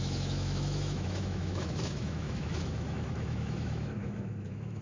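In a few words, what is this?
bus engine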